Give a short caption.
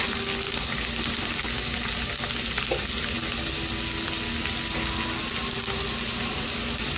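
Sliced bell peppers sizzling steadily in hot oil in a skillet.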